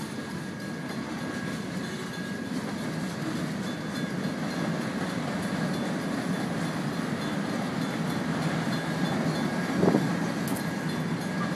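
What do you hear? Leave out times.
Freight train cars rolling past with a steady wheel rumble and clickety-clack, and a grade-crossing bell ringing throughout.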